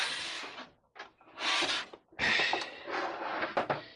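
A metal Lenovo H410 desktop computer case being shifted and laid on its side on a wooden desk: several bursts of scraping and handling noise, with a sharp knock about three and a half seconds in.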